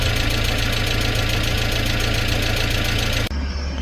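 An engine running steadily with a fast, even pulse over a low hum, cutting off abruptly near the end.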